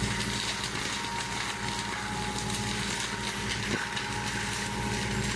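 OSMA TLPF UX 160 tractor-mounted forestry mulcher shredding brush, the tractor's engine and the mulcher rotor running steadily under load with a steady high whine and a dense crackle of wood and twigs being chewed up. A sharper knock about four seconds in.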